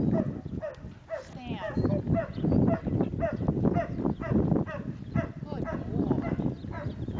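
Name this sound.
farm animal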